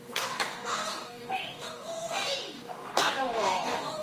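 Indistinct voices talking, with sharp knocks about a third of a second in, just after half a second, and a little after three seconds.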